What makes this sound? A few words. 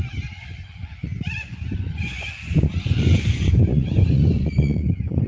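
birds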